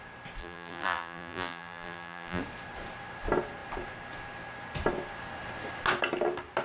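A few faint scattered knocks over a faint steady high tone, then, about five and a half seconds in, a quick run of loud, sharp knocks and clatter as a cardboard box and its contents are handled close to the microphone.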